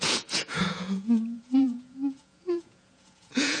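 A man crying at a microphone, trying to hold back sobs: a few sharp breaths, then a short run of low, wavering whimpers through a closed mouth, and a heavy breath near the end.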